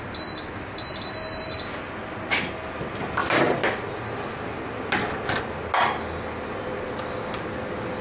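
Induction hob control panel beeping: two short high beeps, then one longer beep lasting about a second, as the hob is switched on under a pan of milk. Then comes a handful of knocks and clinks of a stainless-steel bowl being handled and set down, the sharpest about five and a half seconds in.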